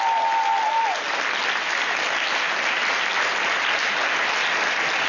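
Large audience applauding steadily. One long, high call from the crowd is held over it and drops off about a second in.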